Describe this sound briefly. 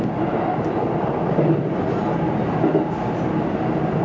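313 series electric multiple unit running along the track, heard from the driver's cab: a steady running rumble with irregular knocks as the wheels pass rail joints.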